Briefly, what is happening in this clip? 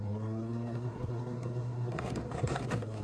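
A ride-on 7½-inch gauge locomotive pushing a snow plow along the track, its motor tone rising as it picks up speed, with the plow scraping through snow.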